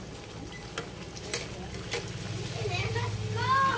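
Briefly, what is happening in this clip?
A metal spoon stirring vegetables in a pot of coconut milk.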